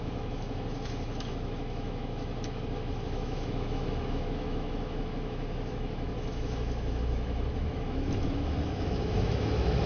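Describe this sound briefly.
Mercedes-Benz Citaro C2 LE city bus running on the road, its diesel engine and Voith automatic gearbox heard from inside as a steady rumble.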